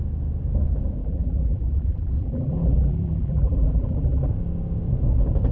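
Range Rover Sport SVR's supercharged V8 pulling under throttle, heard from inside the cabin, its rumble building about halfway through. Near the end come a few sharp exhaust crackles, which the driver calls straight up fake.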